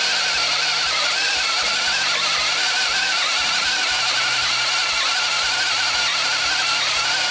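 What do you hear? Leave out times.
DeWalt DCD996 20V brushless hammer drill in speed 1, boring a 1¾-inch Irwin self-feeding bit through a 4x4. The motor and gearbox run continuously under load, and the pitch wavers up and down as the bit pulls itself through the wood.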